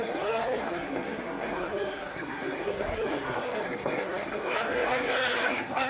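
Indistinct background chatter of several people talking at once.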